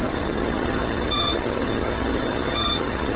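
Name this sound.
PC speaker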